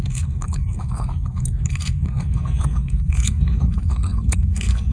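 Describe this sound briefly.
Baby macaque biting into and chewing ripe strawberries: a run of short, wet, crunchy clicks and smacks throughout, over a steady low rumble.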